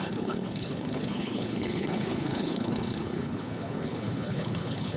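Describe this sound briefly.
Busy street ambience: motorcycle and auto-rickshaw engines passing, occasional vehicle horn toots, and people chatting in the background.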